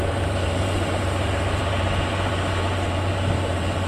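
Locomotives standing with their machinery running: a steady low hum under an even hiss, the steam locomotive letting off steam.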